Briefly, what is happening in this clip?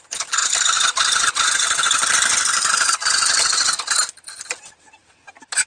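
Coping saw cutting through a wooden blank clamped in a vise: a run of quick rasping saw strokes.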